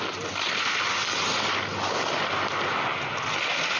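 Giant slalom skis carving down the race course: a steady scraping hiss of ski edges on the snow.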